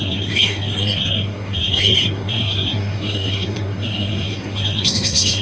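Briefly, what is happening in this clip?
Budgerigars chattering: a continuous run of short warbles and sharp chirps, over a steady low hum.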